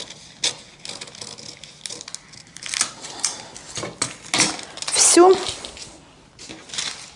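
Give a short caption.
Scissors snipping through paper pattern pieces, with paper crinkling and rustling as the pieces are handled. There are a few clinks as a metal pattern weight is moved on the cutting mat.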